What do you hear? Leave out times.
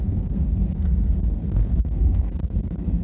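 Steady low rumble of an Airbus A320 heard from inside the cabin at a rear window seat: the jet engines and the airframe as the aircraft rolls along the ground.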